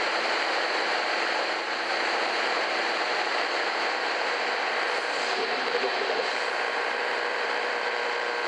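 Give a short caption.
Steady static hiss from an Eton FR250 shortwave radio's speaker as the analog dial is turned between stations, with no clear station coming through.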